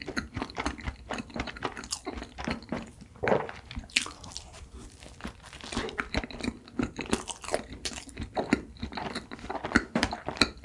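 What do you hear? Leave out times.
Close-miked eating: bites into and chewing of a soft, powdered-sugar strawberry chiffon donut with cream filling, full of small wet mouth clicks.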